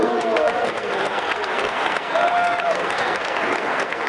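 Large stadium crowd applauding a player's introduction over the public-address system.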